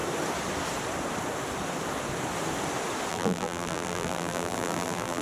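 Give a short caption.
Steady rush of water and spray along the hull of a racing sailboat planing downwind, mixed with wind buffeting the microphone.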